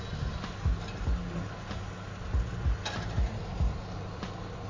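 Portobello mushroom caps sizzling in a very hot pan: a steady frying hiss, with several dull low thumps and a sharp clack about three seconds in.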